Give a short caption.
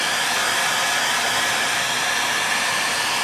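Electric heat gun blowing hot air in a steady rushing hiss, its tone wavering slightly as the nozzle is kept moving over a kangaroo hide to melt grease into the leather.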